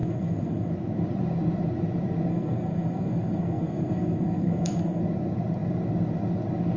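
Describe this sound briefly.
Steady low rumble of a running car, heard inside its cabin.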